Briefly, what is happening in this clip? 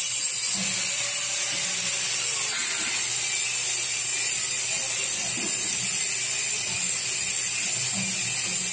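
Stainless steel sheet metal being handled at a workbench, with scattered light clanks and rattles, over a steady high hiss of workshop background noise.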